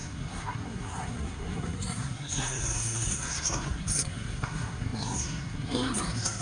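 Long-tailed macaques calling with short high-pitched squeaks and sweeping squeals, loudest about two and a half seconds in and again near the end, over a steady low rumble.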